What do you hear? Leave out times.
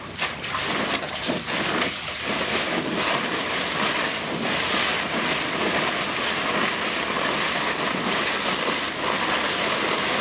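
Garden-hose spray nozzle shooting a jet of water into a plastic kiddie pool: a steady hiss and splash, broken briefly now and then as a dog bites and paws at the jet and splashes in the water.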